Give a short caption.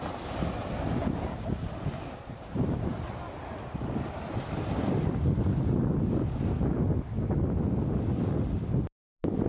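Wind buffeting the microphone over small waves washing in the shallows.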